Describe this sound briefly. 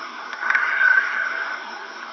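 A steady hum of several even tones.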